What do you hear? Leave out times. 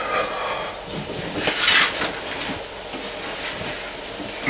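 A man's movements as he dresses and handles bedding.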